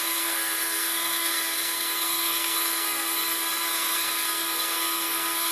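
Household electric drill spinning a sanding pad against a plastic headlight lens, running at a steady whine with an even hum as it sands off the hazed, yellowed surface.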